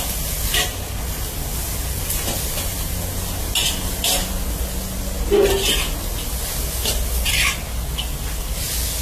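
Metal spatula scraping against a steel wok as bean sprouts and egg are stir-fried, with a steady sizzle underneath. About six sharp scrapes come at uneven intervals.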